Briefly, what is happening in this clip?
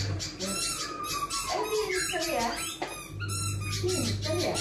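Caged little spiderhunter calling on and on.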